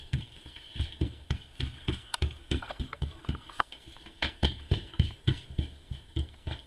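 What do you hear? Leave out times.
Hands patting and pressing oiled msemen dough thin on a wooden tabletop.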